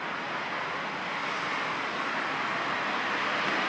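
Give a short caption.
A passing vehicle.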